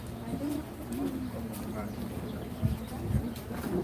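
Low, indistinct voices murmuring close by, with two dull thumps about three seconds in.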